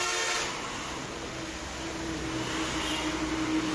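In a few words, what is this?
vehicle horn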